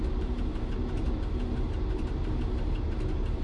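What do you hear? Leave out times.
Diesel engine of an MVTV-2 overhead-line railcar running steadily under way, heard from the cab, with two short horn blasts.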